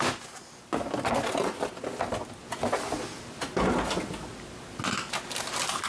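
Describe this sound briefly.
Cardboard packaging being opened and handled: irregular scraping, rustling and clicking as the box tray is pulled out and the hard plastic blaster parts are worked free of their cardboard tabs.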